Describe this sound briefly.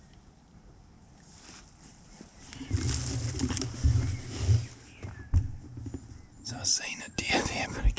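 Close handling noise of camera gear: rustling, clicks and knocks as a camera and tripod are handled and set up, with dull thumps of handling on the microphone.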